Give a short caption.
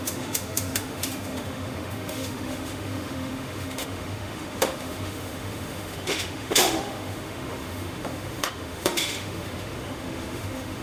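Restaurant kitchen work: scattered clinks and knocks of utensils against dishes and pans, a few of them ringing briefly, over a steady background hum.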